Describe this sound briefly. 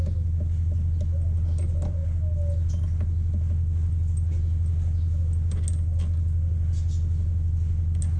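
A loud, steady low hum runs without change throughout, with scattered light metallic clinks of hand tools and parts being handled during differential bearing work.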